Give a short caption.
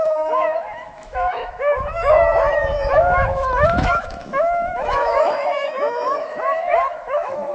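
A pack of rabbit hounds baying and howling together, many overlapping voices in steady chorus as they run a jumped rabbit's scent trail.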